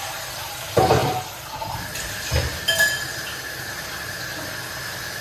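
Sliced peppers and onion frying in a stainless steel saucepan, a steady hiss, with a few knocks and clinks of kitchenware, the loudest about a second in. A thin steady high tone comes in about two seconds in.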